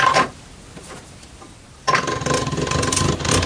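Hand-cranked pasta machine turning, its gears and rollers ticking faintly as folded egg-noodle dough is rolled through at the thickest setting. It stops a little under half a second in and starts again about two seconds later.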